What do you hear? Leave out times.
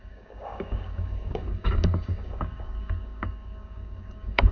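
Handling noise from a handheld camera: a steady low rumble with irregular clicks and knocks.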